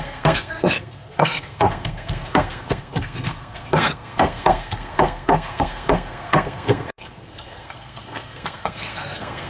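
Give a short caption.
Cleaver chopping red shallots on a wooden chopping board.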